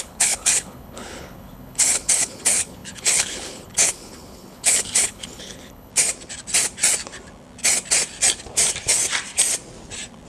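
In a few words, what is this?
spray can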